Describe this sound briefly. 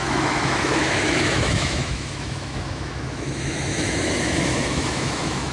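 Small waves washing onto a sandy beach, the surf swelling and easing in slow surges, with wind on the microphone.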